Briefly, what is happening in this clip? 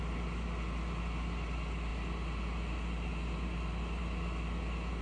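Case IH Axial-Flow 7120 combine harvester running steadily with its engine idling.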